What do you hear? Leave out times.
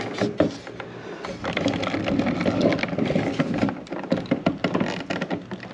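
Irregular clicks, scrapes and small knocks of a metal generator inlet box being handled and pressed shut over stiff 6-gauge wire.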